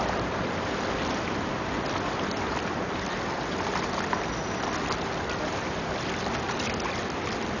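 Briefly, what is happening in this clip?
Steady drone of a boat under way on open water, a low engine hum under a wash of water and wind noise on the microphone.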